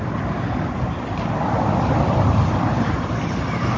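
A road vehicle passing by, its noise swelling for about a second and a half and then fading.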